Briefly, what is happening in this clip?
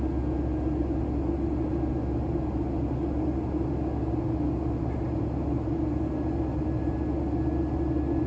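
Cabin noise of a Boeing 737-900ER climbing after takeoff: the steady drone of its CFM56-7B turbofans at climb thrust mixed with airflow rush, heard inside the cabin, with a strong low hum.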